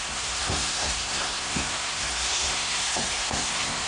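Minced pork, vegetables and gochujang sizzling in a frying pan while being stirred with a wooden spatula. The spatula scrapes and knocks against the pan several times.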